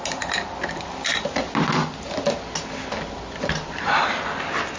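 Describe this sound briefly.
Small steel wrench and metal model-engine parts clicking and clinking as an exhaust header stub is loosened from the cylinder head of an OS FF-240 Pegasus four-cylinder model engine. The clicks come at irregular intervals.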